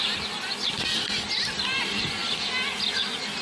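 Football match on a grass pitch: faint distant shouts from the women players, and two sharp knocks a little over half a second in, the ball being kicked.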